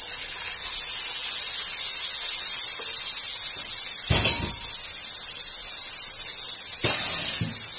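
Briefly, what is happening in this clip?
Curry spice paste and sliced shallots, garlic and ginger sizzling in hot oil in a pot while being stirred with a wooden spatula, fried until the oil separates from the paste.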